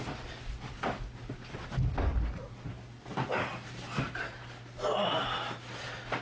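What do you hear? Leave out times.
Rustling and knocking as a bag and small items are handled.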